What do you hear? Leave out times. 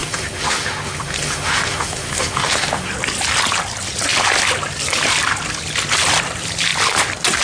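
Irregular sloshing and splashing footsteps of people wading through shallow standing swamp water.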